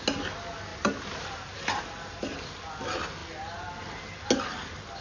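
Metal spoon stirring a thick vegetable curry in a steel wok, knocking against the pan about five times over a soft sizzle.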